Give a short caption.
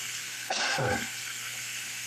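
Kitchen tap running steadily into the sink while hands are washed.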